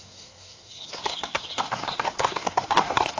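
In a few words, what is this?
horse hooves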